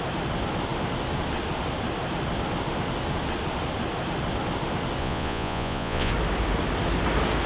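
Steady outdoor city street ambience, a rushing roar of traffic and wind on the microphone. About two-thirds of the way in it steps up louder and deeper, with a couple of faint clicks near the end.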